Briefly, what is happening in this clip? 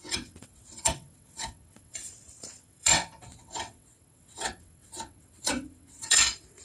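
Twisted iron bar knocking and scraping against the steel pins of a bending jig as it is bent by hand into a C scroll: irregular metallic clicks and rubs.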